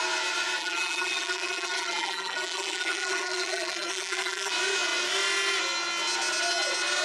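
A rally crowd cheering with many horns blowing, several steady horn notes held together over the crowd noise.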